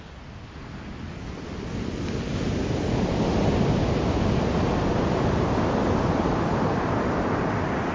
太麻里海岸, 太麻里鄉台東縣 Taiwan - Sound of the waves
Sound of the waves, Beach
Zoom H2n MS+XY
Taitung County, Taiwan, 5 April 2018, ~16:00